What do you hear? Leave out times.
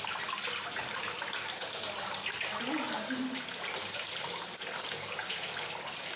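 Water splashing and lapping in a shallow tub as Baer's pochard ducklings swim and dabble in it.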